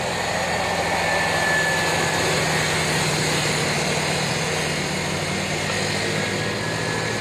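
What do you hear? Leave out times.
Two youth ATVs with small engines running at racing speed, a steady drone with a faint high whine.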